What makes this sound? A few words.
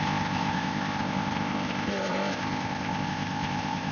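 walk-behind tractor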